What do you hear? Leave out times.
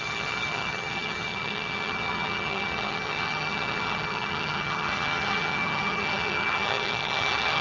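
Andreoni Standard 12 multi-spindle copy-milling (pantograph) machine running, its router bits cutting into wooden blocks: a steady whine from the spindles over the rasp of the cutters in the wood.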